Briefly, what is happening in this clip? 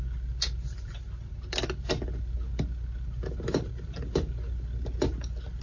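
Light metallic clicks and clinks of a wrench being handled and tried on small nuts, scattered at irregular intervals.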